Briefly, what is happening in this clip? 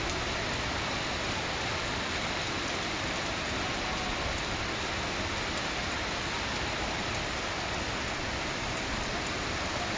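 Steady rain hissing down on roofs and a flooded yard.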